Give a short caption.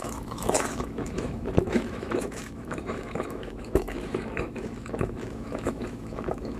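Close-miked eating sounds: a person chewing cheese pizza topped with mashed avocado, with wet smacking and crunching.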